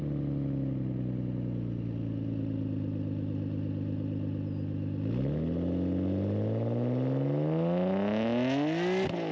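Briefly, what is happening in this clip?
Nissan Skyline R32 engine heard at its single-exit aftermarket exhaust.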